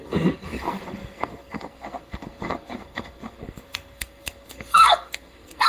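Doberman puppy crying twice near the end, each a short whine that falls in pitch, the loudest sounds here. Before them come low rumbling sounds and scattered light clicks.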